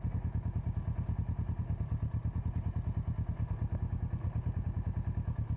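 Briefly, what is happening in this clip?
Sport motorcycle engine idling with a steady, fast pulse.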